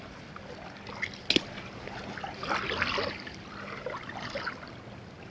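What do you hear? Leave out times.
Small waves washing over a pebble shore, with irregular rustling and scraping from close handling.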